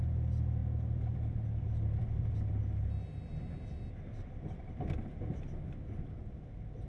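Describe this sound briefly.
Heavy-goods lorry's diesel engine rumbling, heard from inside the cab.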